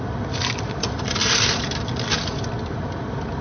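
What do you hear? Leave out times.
Soft rustling of a food wrapper as a sandwich is handled.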